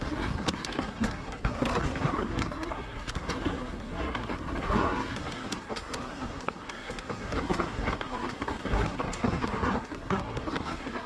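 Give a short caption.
Downhill mountain bike ridden fast down a rough dirt track: a continuous rushing noise with a heavy low rumble, broken by frequent sharp knocks and rattles as the bike hits rocks and roots.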